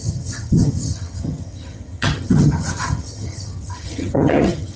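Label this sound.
knocks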